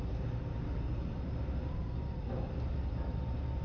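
A large party boat's engines running with a steady low rumble as the boat backs into its slip.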